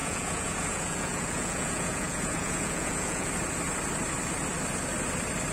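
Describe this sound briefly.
Tractor-powered threshing machine running steadily: the Farmtrac tractor's diesel engine working under load to drive the thresher's drum and blower, with a continuous rushing of chaff being blown out.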